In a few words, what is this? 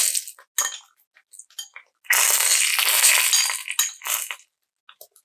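sizzling food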